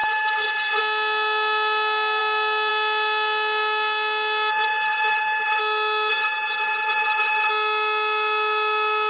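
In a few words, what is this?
siren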